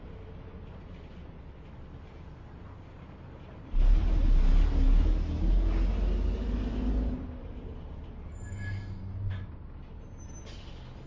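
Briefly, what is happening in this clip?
Yangtze River Jingcheng front-engine city bus idling.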